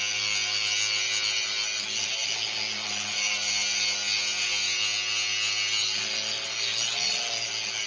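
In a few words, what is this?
angle grinder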